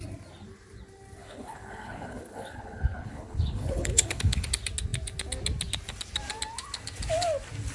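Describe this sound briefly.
Puppies play-fighting on gravel.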